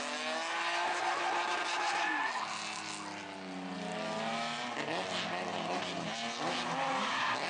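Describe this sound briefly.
Drift cars, among them a BMW E30, with engines revving up and down again and again as they slide through the corners, and tyres squealing.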